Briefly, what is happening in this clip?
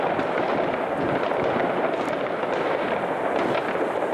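Many fireworks rockets and firecrackers going off across a city at once: a continuous dense crackle and popping with scattered sharper bangs.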